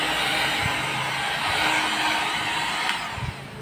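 Heat gun blowing a steady rush of hot air, switched off with a click about three seconds in.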